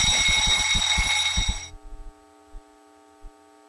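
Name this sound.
bell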